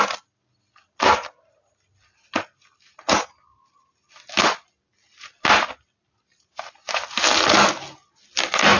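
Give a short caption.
Cutter knife slitting through the taped plastic and bubble-wrap packaging of a parcel.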